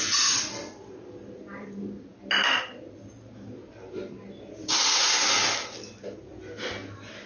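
Granulated sugar poured from a cup into a stainless-steel kadai with a brief hiss, a single clink of the cup against the pan a couple of seconds later, then water poured in with a splashing rush lasting about a second, about five seconds in.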